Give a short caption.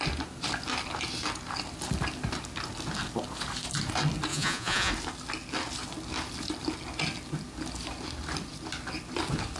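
Close-miked eating of spicy mixed noodles: three long, loud slurps, with wet chewing and mouth smacks in between.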